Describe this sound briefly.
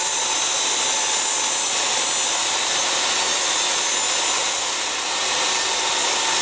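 DEWALT jobsite table saw running, its blade cutting the kerf slot through the half-inch birch plywood base of a crosscut sled as the sled is pushed through. The saw makes a steady, high, hissing cutting noise.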